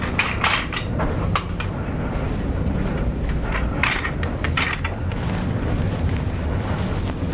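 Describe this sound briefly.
Rustling and shifting on a padded treatment table as a leg is lifted and moved, in several short clusters, with three single sharp clicks scattered through.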